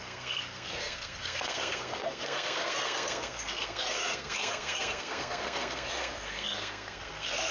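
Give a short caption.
Radio-controlled monster truck running a freestyle course, its motor whining and tyres scrabbling over the dirt in repeated surges, with a few sharp knocks.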